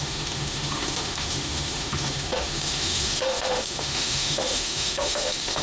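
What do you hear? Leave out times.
Sliced garlic sizzling in oil in a nonstick frying pan, with a few knocks and clicks.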